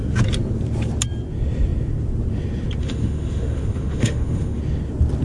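Caulk gun squeezed to run a bead of sealant along the edge of a sheet-metal chimney liner plate, giving a few sharp clicks over a steady low rumble.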